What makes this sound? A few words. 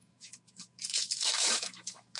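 card pack wrapper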